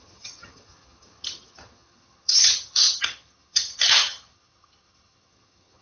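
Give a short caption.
Beer can being cracked open: four sharp hisses of escaping gas in quick succession as the tab is worked, after some faint rustling and handling.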